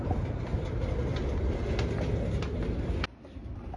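Footsteps on a shop floor, a few faint steps about half a second apart, over a steady low rumble, all cutting off suddenly about three seconds in to much quieter room sound.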